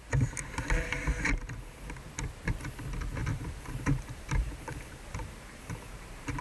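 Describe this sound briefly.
Uneven rumble and scattered small knocks and clicks from a handheld camera being carried and moved, over faint street noise.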